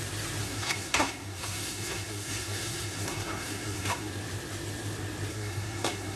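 Sliced chicken breast sizzling in butter and oil in a stainless steel sauté pan, while metal tongs turn the pieces, scraping and clicking against the pan. A few sharp clicks stand out, the loudest about a second in.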